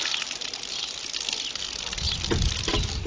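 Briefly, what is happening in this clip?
Birds chirping and singing, short repeated calls over a quiet outdoor background.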